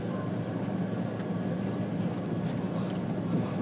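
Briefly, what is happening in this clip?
Running noise of a passenger train heard from inside the carriage: a steady low rumble and hum with scattered light clicks and rattles.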